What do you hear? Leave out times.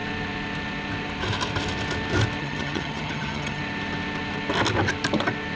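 Desktop filament extruder running with a steady hum of several even tones.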